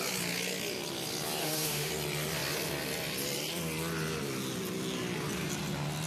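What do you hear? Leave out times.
Dirt bike engines revving hard as the bikes pass close by one after another on a dirt track, the pitch rising and falling as the riders accelerate and back off.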